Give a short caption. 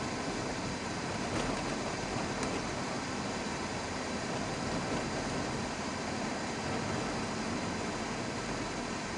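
A car's engine and tyre noise as heard from inside the cabin while driving along a narrow lane.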